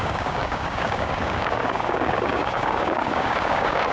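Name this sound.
road noise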